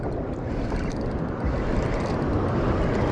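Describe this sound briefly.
Wind rumbling on the microphone over water lapping around a small boat.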